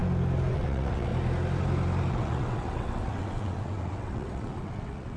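Cars rolling slowly past on cobblestones: tyre noise over a low steady hum, fading away as they go by.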